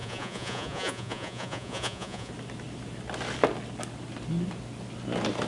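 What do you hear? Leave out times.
Cardboard toy box being cut open along its base with a blade and handled on a tabletop: scattered sharp clicks and scrapes.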